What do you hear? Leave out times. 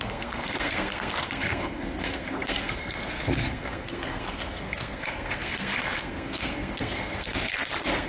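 Panini FIFA 365 trading cards being slid into the clear plastic pocket sheets of a binder album: faint, irregular crinkling and rustling of plastic and card.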